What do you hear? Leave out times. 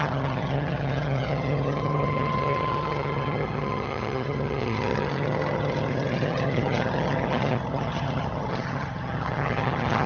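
Kamov Ka-26 helicopter flying low.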